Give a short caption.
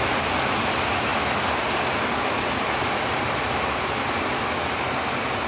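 Heavy rain pouring down onto a paved road, a steady dense hiss without a break.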